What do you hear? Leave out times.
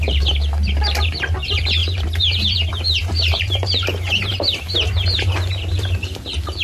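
Young chicks and ducklings peeping.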